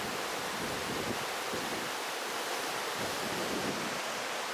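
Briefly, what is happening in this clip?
Mountain waterfall cascading over rock slabs and ledges: a steady rush of falling water.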